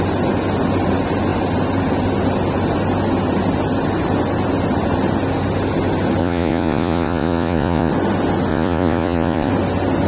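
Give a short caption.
The engine of a heavy lifting machine running steadily, a constant low hum over a rushing noise, as it holds a concrete U-ditch section on slings.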